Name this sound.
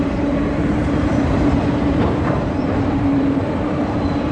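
freight train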